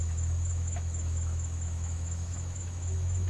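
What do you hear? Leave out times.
Steady low hum of a wild honeybee colony clustered on its open comb, over a thin high insect trill.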